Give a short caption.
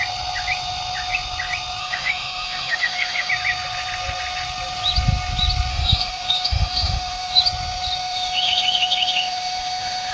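Small birds chirping in quick repeated phrases over a faint steady hum.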